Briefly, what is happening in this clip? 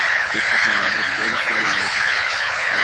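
A flock of geese calling continuously, a dense steady clamour of honks.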